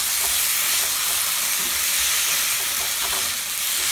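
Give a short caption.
Tomato wedges and ketchup sizzling in hot oil in a non-stick pan, stirred with a silicone spatula: a steady frying hiss with soft strokes of the spatula.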